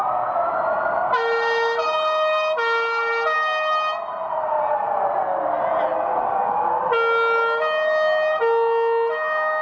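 Several ambulance sirens sounding together, their wails rising and falling over one another. Twice a two-tone siren joins in, switching back and forth between two pitches for a few seconds each time.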